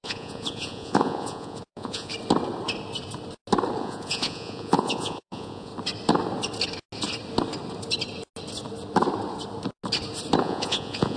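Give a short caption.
Tennis rally on a hard court: a serve.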